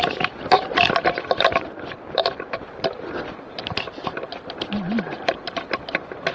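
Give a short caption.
Mountain bike moving slowly over a rough, grassy singletrack: dense, irregular clicking, rattling and scraping from the bike and its bar-mounted camera, with vegetation brushing past.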